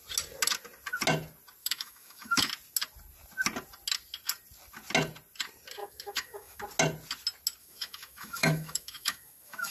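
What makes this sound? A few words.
hand tool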